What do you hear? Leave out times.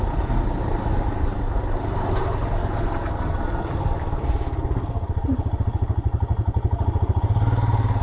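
Motorcycle engine running steadily while the bike is ridden along a road.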